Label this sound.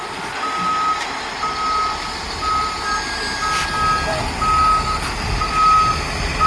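dump truck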